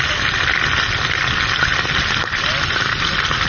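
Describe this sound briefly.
Flour-dusted pike pieces sizzling steadily in oil in a cast-iron skillet over a campfire, with a few sharp pops scattered through.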